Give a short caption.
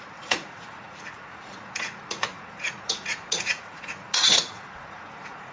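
Metal fork mashing boiled red-skin potatoes in a stainless steel pot, clinking and scraping against the pot at an irregular pace. The loudest sound, a longer scrape, comes late on.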